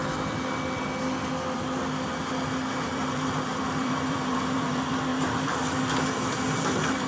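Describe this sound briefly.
Brother DCP-L2640DW laser printer starting up and printing a page.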